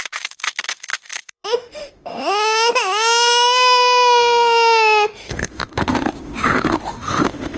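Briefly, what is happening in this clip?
Ice cubes being crunched and chewed in two long runs of rapid crunches.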